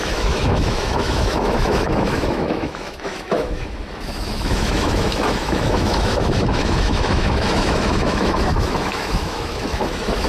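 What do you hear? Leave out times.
Wind rushing over the microphone mixed with tyre and rattle noise from a bike ridden fast down an enduro stage. It surges and eases.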